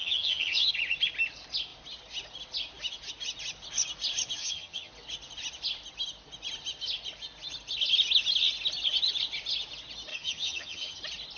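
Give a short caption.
Continuous dense chirping and calling from a feeding flock of California quail, with small songbirds mixed in. The chirping comes in louder spells and is interspersed with soft clucking notes.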